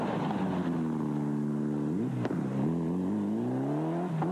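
Mitsubishi Lancer Evolution rally car's turbocharged four-cylinder engine at full stage pace. The revs fall for about two seconds, then climb hard as it accelerates, with a quick break near the middle and another near the end as it changes gear.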